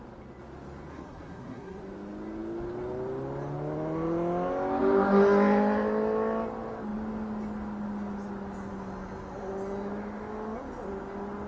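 A vehicle engine accelerating: its pitch climbs steadily and is loudest about five and a half seconds in, then falls back to a lower pitch and climbs slowly again.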